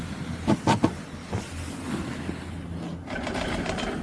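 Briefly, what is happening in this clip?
Skis on a packed snow slope.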